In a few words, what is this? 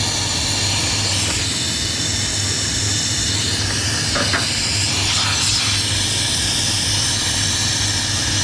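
air line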